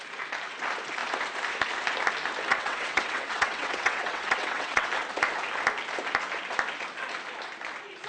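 Audience applauding: a dense patter of many hands clapping that starts abruptly, holds steady and thins out near the end.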